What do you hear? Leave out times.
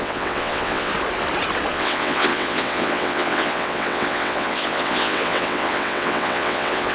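Shallow river water trickling steadily over gravel, with scattered small clicks and scrapes from a knife working at a freshwater clam shell.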